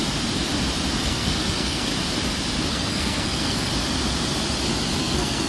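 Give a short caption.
Steady, unbroken rush of water falling at a large waterfall.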